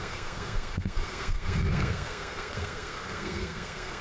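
Whitewater rapids rushing around a kayak, with water splashing onto the boat and the camera. A sharp knock about a second in and heavy splashes in the first two seconds, then a steadier rush.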